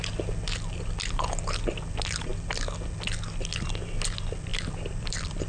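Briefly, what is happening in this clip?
Close-miked eating of rice and fried fritters by hand: chewing with wet mouth clicks and smacks, with soft crunches of fried batter.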